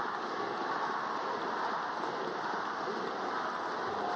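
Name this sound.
applause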